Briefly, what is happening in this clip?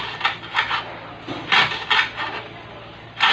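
Chef's knife chopping a stalk on a wooden cutting board.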